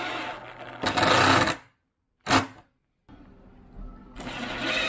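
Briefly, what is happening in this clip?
Cordless driver driving screws into plywood: two long runs, each ending in a louder burst as the screw seats.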